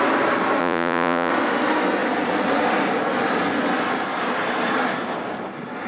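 Jet noise from an Airbus A380's four turbofan engines as it flies past overhead in a banking turn: a loud, steady rushing rumble that fades as the aircraft moves away near the end.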